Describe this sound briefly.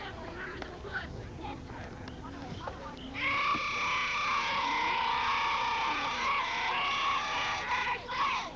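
Scattered distant shouts of children.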